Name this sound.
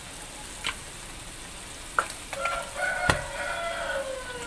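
rooster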